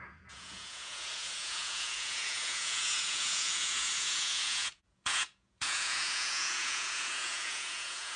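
Airbrush spraying, a steady hiss of compressed air that starts sharply about half a second in and cuts out twice for a moment around the middle.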